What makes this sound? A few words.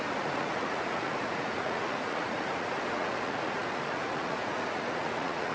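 rain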